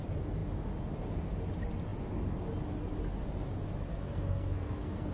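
City street ambience: a steady rumble of road traffic with the low hum of engines running.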